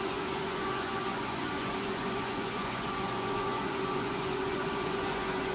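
Electric inflation blower running steadily, keeping an inflatable enclosure inflated: a continuous rush of air with a steady hum.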